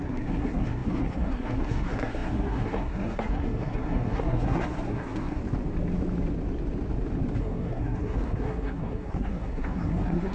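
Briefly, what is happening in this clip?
Jeep Grand Cherokee WJ heard from inside the cabin while driving a rough dirt off-road trail: a steady low engine and road rumble, with scattered knocks and clunks from the body and suspension over bumps.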